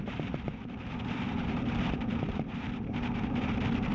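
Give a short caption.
Dodge Ram 1500's 5.7 L Hemi V8 running steadily at cruise through straight-piped true dual exhaust with Dynomax Race Bullet mufflers, a constant low drone. Wind buffets the microphone over it.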